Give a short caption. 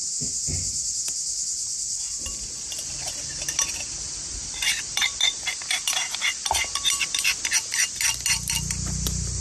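A steady high buzzing insect chorus runs throughout. A few scattered clicks.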